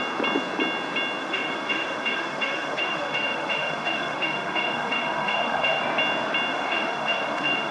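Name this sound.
crossing bell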